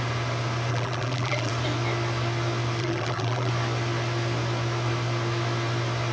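Hot tub jets running: a steady rush of churning, bubbling water over a constant low hum, with a second steady hum joining about one and a half seconds in.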